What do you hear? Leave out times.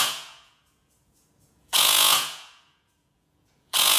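Bare airsoft electric gearbox (MK Tactical modular CNC, 6.5:1 double-sector-gear build) test-firing on full auto.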